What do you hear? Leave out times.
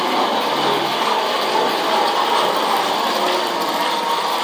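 Early Lionel 2 7/8-inch gauge electric toy trolley running on its track: a steady whirring rattle of its small motor's gears and its wheels on the metal rails.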